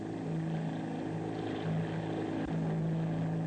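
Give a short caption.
Elco PT boat engines running under way.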